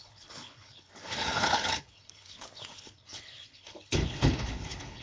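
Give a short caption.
Hollow concrete blocks being handled and set down on a stack.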